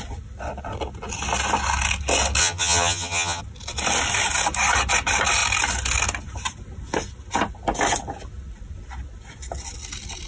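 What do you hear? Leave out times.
Scissors cutting through printed book-page paper in a series of short snips, with paper scraping and rustling as the page is turned between cuts.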